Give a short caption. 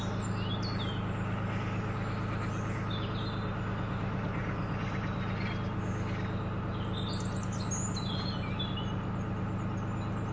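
Narrowboat engine running steadily with an even low hum, while small birds chirp on and off over it.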